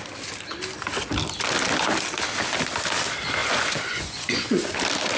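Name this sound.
handling noise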